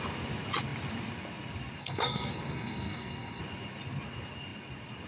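Night insects chirping: a steady high trill with a faint pulse about twice a second, and two brief clicks in the first half.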